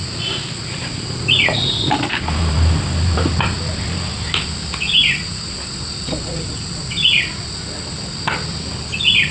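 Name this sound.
bird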